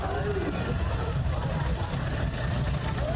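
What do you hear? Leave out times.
Old bonneted truck's engine idling steadily, a constant low rumble, with voices and calls from the crowd over it.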